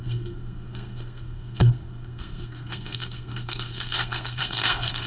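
Sharp tap a little under two seconds in, then the wrapper of a Diamond Kings baseball card pack crinkling and tearing as it is opened by hand.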